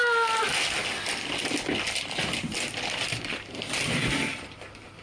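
Plastic packaging crinkling and rustling as a boxed computer monitor is unwrapped, with irregular crackles. A drawn-out squeal fades away within the first second.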